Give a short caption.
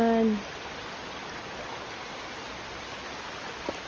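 Steady rush of a shallow creek flowing over rocks.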